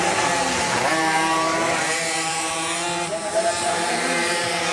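Several minimoto pocket-bike racing engines, small two-stroke singles, buzzing at high revs. Their pitches rise and fall and overlap as the bikes accelerate and brake through the corners.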